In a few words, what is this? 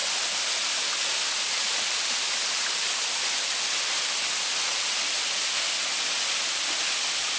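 waterfall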